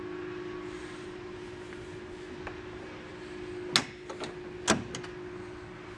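A steady low hum, with two sharp knocks about three and a half and four and a half seconds in and a few fainter clicks around them.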